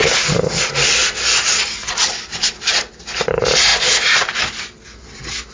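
A hand rubbing and sliding over sketchbook paper while a page is lifted and turned, a rough, scratchy friction noise that stops about a second before the end.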